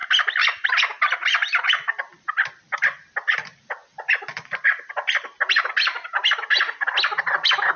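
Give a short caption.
Chukar partridge calling.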